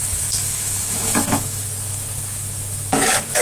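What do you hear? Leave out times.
Lauki paneer koftas sizzling as they shallow-fry in hot oil in a steel kadai.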